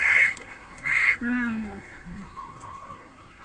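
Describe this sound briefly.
Crows cawing.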